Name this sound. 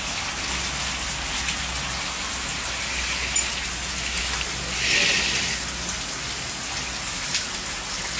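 rain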